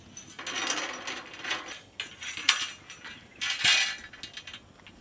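Metal cooking vessels and utensils clattering and scraping in a run of bursts, with a sharp clink about two and a half seconds in, settling down after about four seconds.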